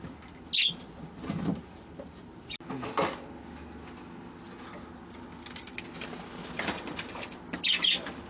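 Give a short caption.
Rustling and knocks of a wire bird cage and its plastic tray being moved and cleaned, with a few short, high chirps from the caged birds.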